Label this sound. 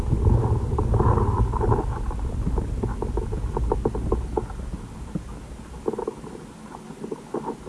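underwater camera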